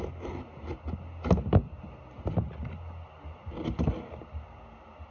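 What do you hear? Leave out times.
Cardboard shipping box being handled and opened: irregular scraping and rustling of the cardboard, with a few sharp knocks.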